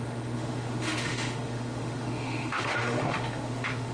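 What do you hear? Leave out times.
Plastic kitchenware clattering and knocking as it is handled and set down on a gas stovetop, in scattered knocks with two louder bursts of clatter, over a steady low hum.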